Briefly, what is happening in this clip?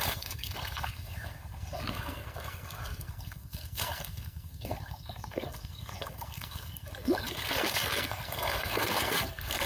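Pond water splashing and dripping as a cast net is worked and hauled through the shallows.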